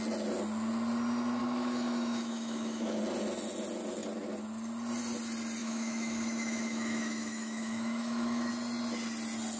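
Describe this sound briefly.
Small hobby table saw with a small circular blade running at full speed with a steady hum.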